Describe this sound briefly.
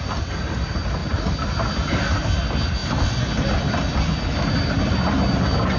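NSWGR 32-class steam locomotive 3265 running past, its low rumble building as it comes close and fading as it moves away.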